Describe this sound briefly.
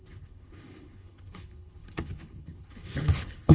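Laser-cut plywood and acrylic parts of a ROKR Time Engine Calendar kit being worked together by hand on a wooden axle.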